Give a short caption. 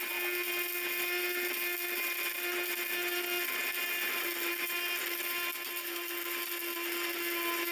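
Blendtec blender motor grinding a tape measure in the jar on its preset cycle.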